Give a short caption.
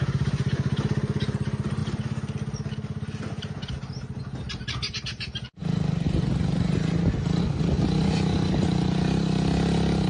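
Small engine of a miniature Massey Ferguson 385 tractor running under way, with a steady low firing beat.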